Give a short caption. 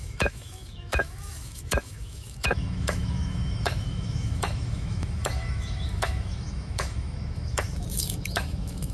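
Raw chicken being pounded into mince with a wooden hammer.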